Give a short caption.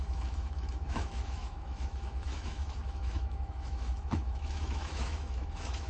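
A steady low hum.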